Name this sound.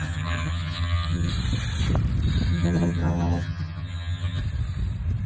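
powered board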